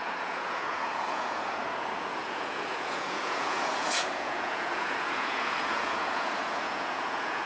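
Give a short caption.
Cars passing one after another on a rain-wet street.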